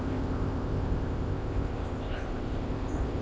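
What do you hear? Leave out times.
Inside a moving city bus: a steady low engine hum and road rumble, with faint passenger chatter in the background.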